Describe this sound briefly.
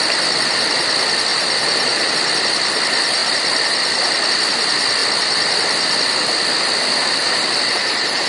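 Steady insect chorus with a fast, even high pulsing that holds unchanged throughout.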